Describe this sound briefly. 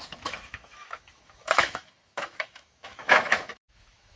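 Green bamboo poles being split and struck with a machete.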